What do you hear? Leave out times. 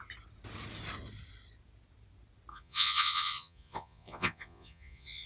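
Hands handling slime add-ins (modelling clay sticks, a glittery butterfly cut-out) over a glass dish. The sound is a series of short crinkles, rustles and light taps.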